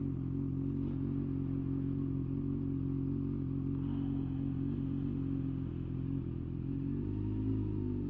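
Motorcycle engine idling steadily while stopped in traffic. Its note changes slightly about seven and a half seconds in as the bike moves off.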